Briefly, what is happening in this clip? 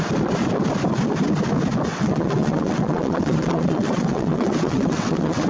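Steady, loud wind rushing and buffeting over the camera's built-in microphone, a continuous rumbling hiss with no engine tone standing out.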